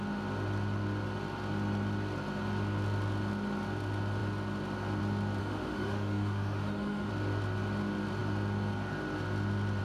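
Gravely lawn mower's engine running steadily at a constant speed, its low hum dipping briefly in a regular pulse about once a second.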